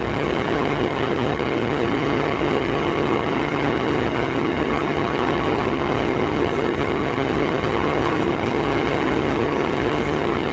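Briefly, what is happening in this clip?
Freightliner Class 66 diesel locomotive, with its two-stroke V12 engine, passing at speed with a train of bogie hopper wagons.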